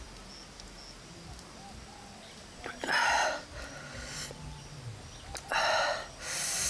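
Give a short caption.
A man gasping and hissing breath through his mouth against the burning heat of raw red onion with chili sauce.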